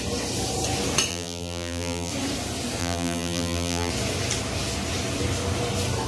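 A spoon and fork clink sharply against a glass plate twice in the first second or so, over a steady background hiss.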